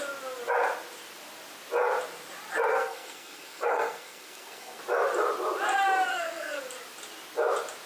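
A dog barking: five short, separate barks spaced one to four seconds apart, and a longer drawn-out call that slides down in pitch about five seconds in.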